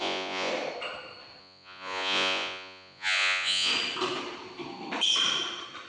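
A wooden door knocking and rattling several times as a small monkey jumps at it and pulls on it, each knock sudden and echoing off a tiled floor and walls.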